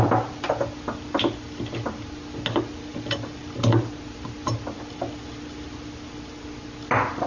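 Black pump on a glass mason-jar soap dispenser pressed and handled, giving a run of short plastic clicks and glass knocks as dish soap is squirted onto a sponge. About six and a half seconds in, one sharp, ringing glass clink as the jar is set down.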